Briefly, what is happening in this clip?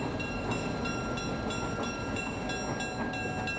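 EMD GP7 diesel locomotive and its freight cars rolling across a wooden trestle: a loud, steady rumble with wheels clicking over the rail joints.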